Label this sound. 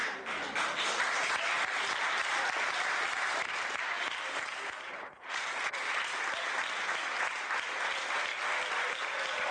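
audience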